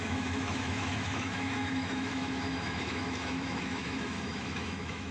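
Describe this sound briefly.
MEI-15 diesel-electric locomotive running light past at low speed.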